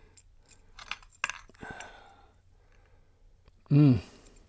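Small metallic clicks and clinks of keys and lock picks knocking against a brass lock being handled. A short hummed grunt comes about four seconds in.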